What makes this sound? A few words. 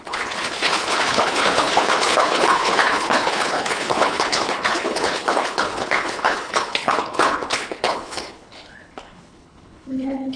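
applause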